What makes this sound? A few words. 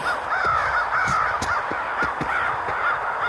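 birds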